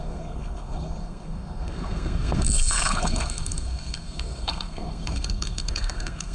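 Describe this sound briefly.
Fishing rod and reel handling while a small green sunfish is hooked and brought in.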